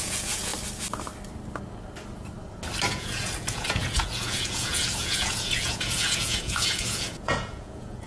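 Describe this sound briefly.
A spatula stirs and scrapes thick egg cream in a steel saucepan, with a few light knocks against the pan.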